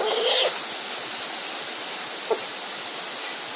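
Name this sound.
kitten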